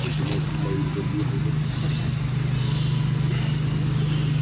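A steady low motor-like hum, with a faint, high, even insect drone above it. Faint voices can be heard in the first second or so.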